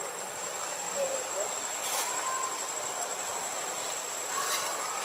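Steady, high-pitched insect drone, a continuous single tone in the forest background, with a few faint short calls and a soft click mixed in.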